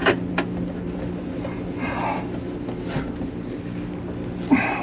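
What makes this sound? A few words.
bolt and nut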